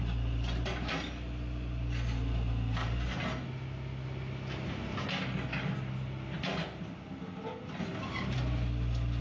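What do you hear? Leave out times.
Backhoe loader's diesel engine running under load, its level swelling and easing as the digging arm works, with the steel bucket knocking and scraping on broken asphalt and dirt several times.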